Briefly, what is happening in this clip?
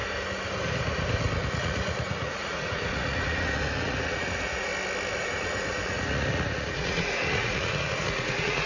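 Electric hand mixer running steadily, its beaters whirring through thick cake batter.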